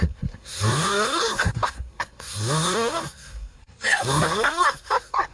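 Sleeping puppy snoring loudly, a squeaky snore rising in pitch about every second and a half, with a breathy hiss between them.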